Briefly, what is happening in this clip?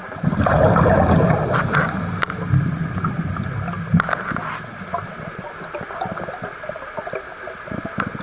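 Scuba diver breathing through a regulator underwater.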